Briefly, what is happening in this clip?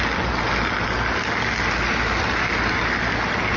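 Model train cars rolling past on the track: a steady rolling rattle with irregular sharp clicks as the wheels run over the rail joints, over a low hum.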